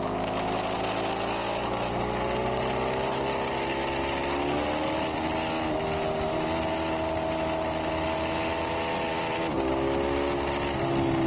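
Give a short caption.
Ducati 848 Evo's L-twin engine under hard riding, its pitch climbing and falling over and over.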